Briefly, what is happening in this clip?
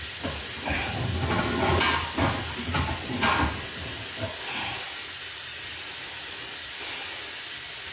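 Irregular knocks and clicks over a steady hiss as a sewer inspection camera's push cable is fed and worked through the line.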